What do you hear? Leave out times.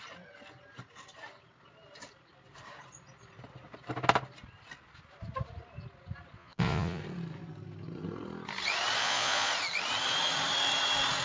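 Light clicks and taps of thin bamboo strips and pegs being handled.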